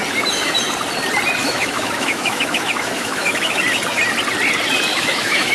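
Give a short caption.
Waterfall rushing steadily, with wild birds chirping and trilling over it in many quick runs of high notes.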